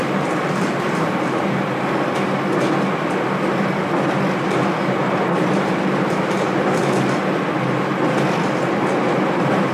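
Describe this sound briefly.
Interior running sound of a JR Kyushu 813 series electric multiple unit motor car: steady wheel and track rumble with repeated clicks over rail joints.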